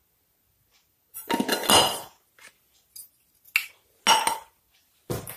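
Hard plastic parts of a satellite LNBF and its black plastic mounting clamp knocking and clicking together as they are handled: a clatter with a sharp click about two seconds in, a single sharp knock a little past four seconds, and more clatter near the end.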